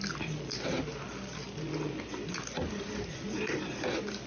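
Close-mic chewing of a French fry: soft, wet mouth sounds with smacks and a few sharper clicks scattered through, the loudest a little under three seconds in and again near four seconds.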